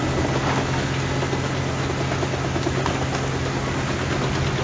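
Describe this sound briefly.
Big Fendt tractor's engine running steadily under load, driving a PTO wood chipper that chews through brush and branches.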